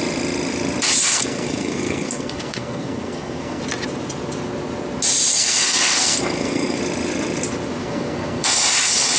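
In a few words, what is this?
airbrush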